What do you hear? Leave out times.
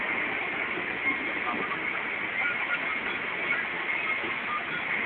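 Steady engine and road noise from inside a moving bus, heard through a low-quality phone microphone.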